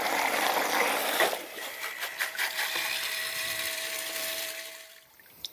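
Rule-Mate automatic bilge pump running submerged in a tub of water, its built-in switch having triggered it, churning the water loudly. After about a second and a half the water noise drops away and the motor's steady hum carries on until it cuts off about four and a half seconds in.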